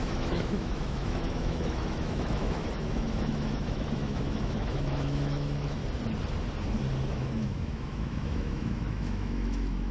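Loud wind rushing over the camera on a Honda CBR sportbike at high speed, with the engine's note underneath shifting up and down in pitch as the rider changes speed.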